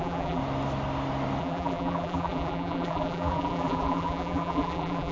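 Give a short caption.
Porsche 718 Boxster GTS 4.0's 4.0-litre flat-six engine running at a steady cruise: a constant drone whose pitch drifts only slightly.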